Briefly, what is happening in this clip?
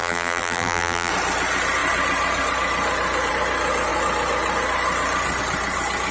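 Skoda Octavia's 1.9 TDI diesel engine idling steadily with its ordinary diesel clatter. There is no extra knocking from the alternator belt tensioner, whose damper has been repaired.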